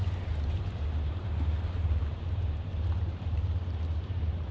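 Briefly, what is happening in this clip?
Wind blowing over the microphone beside a river: a loud, steady low rumble with an even hiss over it.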